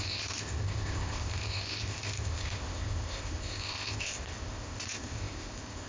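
Small scissors snipping through cotton quilting fabric backed with applique paper, a series of quiet, irregularly spaced cuts, over a low steady hum that fades about two-thirds of the way through.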